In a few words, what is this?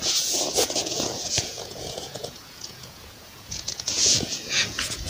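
rustling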